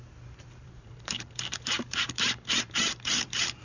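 Makita 18V cordless driver run in short trigger bursts, about three a second, with a thin high motor whine in each burst, backing out a Japanese-standard cross-head screw gently so as not to strip its head.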